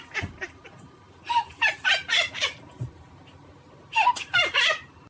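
A woman laughing hard in two bursts of quick repeated pulses, about one and a half seconds in and again after four seconds; the sound cuts off just before the end.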